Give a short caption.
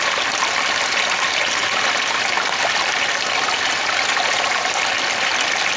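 Steady rush of a flowing stream, with a few faint clicks scattered through it.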